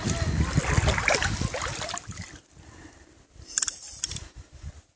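Wind buffeting the microphone: an unsteady low rumble, loud for the first couple of seconds, then dropping away to faint gusts.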